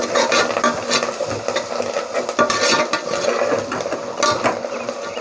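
Metal ladle stirring and scraping a sizzling onion-and-spice masala in an aluminium pressure cooker, with frequent clinks of the ladle against the pot over a steady frying hiss. The stirring keeps the masala from sticking to the bottom.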